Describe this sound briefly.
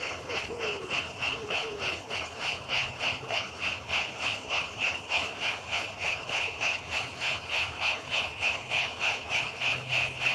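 Steam-locomotive chuffing from a battery-powered model narrow-gauge saddle-tank locomotive, a simulated steam sound.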